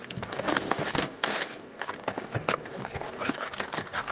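Plastic shrink-wrap being torn and crinkled off a sealed trading-card box, a dense run of crackles and rips, followed by the cardboard box being opened.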